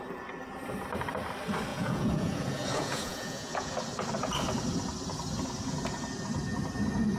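Hand-cranked wooden crankie box being handled and its scroll wound: a few sharp wooden knocks and clicks, and a hiss as the Tyvek scroll slides across the frame. Its bearings are greased, so there is no squeak.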